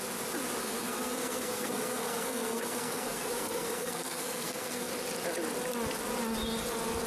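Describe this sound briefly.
Honey bee swarm buzzing: a steady, dense hum from the wingbeats of many bees clustered together.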